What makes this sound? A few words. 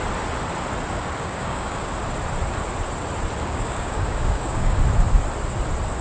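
insects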